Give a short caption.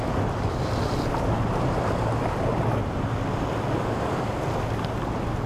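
Powerboat engines running through rough inlet water, over steady wind on the microphone and surf.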